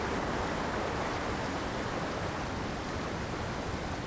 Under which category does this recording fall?
Soundscapes > Urban